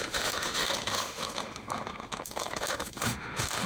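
A small clear zip-top plastic bag crinkling as it is handled, a run of irregular crackles.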